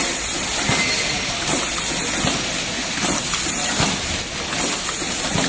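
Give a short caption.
Stick pack cartoning machine running in its cycle.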